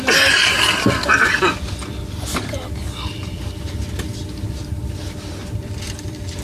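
Steady low rumble of a passenger train running, heard from inside the carriage, with a faint steady hum. Rustling and a few sharp knocks from the phone being handled come in the first two seconds.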